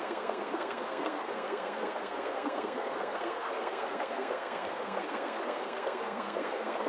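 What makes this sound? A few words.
stream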